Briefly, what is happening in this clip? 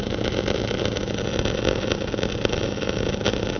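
Flux-cored wire arc welding a flat fillet weld on a lap joint: a steady crackling arc with a low hum underneath.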